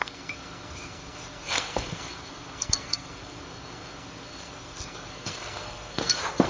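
Cast aluminium carb scoops and small metal parts being handled at the bench, with a screwdriver: a few separate light metallic clinks and knocks, some with a short ring, loudest about three seconds in and near the end.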